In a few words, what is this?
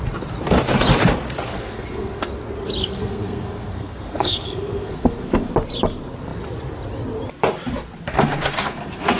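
door knock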